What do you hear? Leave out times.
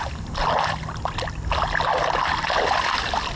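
Shallow river water splashing and sloshing in several short bursts as a hand dips and moves in it at the edge of a muddy bank.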